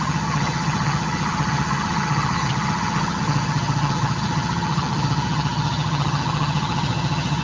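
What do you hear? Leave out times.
Engine of a Ferrari walking tractor running steadily while driving a BCS rotary tiller through the soil.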